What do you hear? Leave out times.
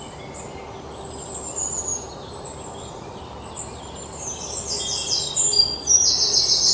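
Birds chirping in short, repeated high calls over a faint steady hum.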